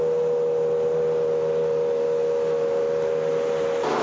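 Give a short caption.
Jet boat's 200 hp Mercury Optimax inboard jet engine running steadily.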